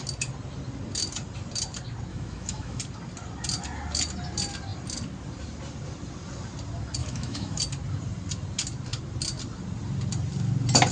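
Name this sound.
ratchet wrench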